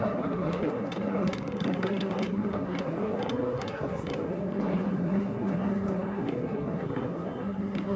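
Running noise heard inside a moving passenger train coach: a steady rumble and hum, with scattered light clicks and rattles.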